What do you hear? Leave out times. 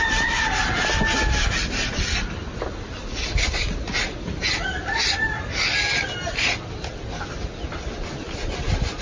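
Sandpaper rubbed by hand along a wooden door frame in quick back-and-forth strokes.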